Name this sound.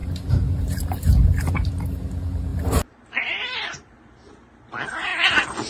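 cat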